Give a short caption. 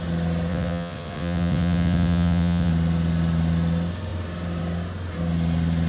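Engine of a rice combine harvester running at a steady low idle.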